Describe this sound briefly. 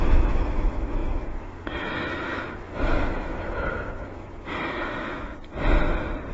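A person's breathing, in and out.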